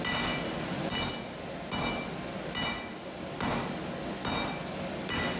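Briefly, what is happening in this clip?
Sledgehammer blows on red-hot steel, a cut-off piece of forklift fork, laid on a farrier's anvil.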